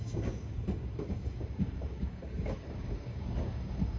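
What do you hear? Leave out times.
Southeastern electric multiple unit running slowly along the platform.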